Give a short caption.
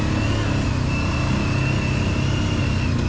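ATV engine running steadily under way on the trail.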